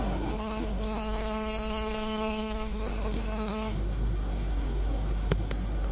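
Steady electrical mains hum with a buzz of many higher steady tones in the sound system; the higher buzz cuts off about four seconds in, leaving the low hum, with a couple of faint clicks near the end.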